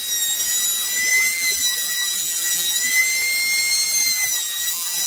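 Router mounted upside down under a plywood base as a makeshift router table, running with a small round-over bit as a pine board's edges are rounded: a faint, steady high whine that wavers slightly up and down in pitch.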